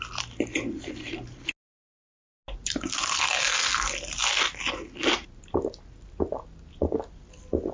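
Close-miked eating of chicken and rice: biting and chewing with wet mouth smacks, a loud stretch of crunchy chewing about two and a half seconds in, then single sharp smacks. The sound cuts out completely for about a second just before the crunchy stretch.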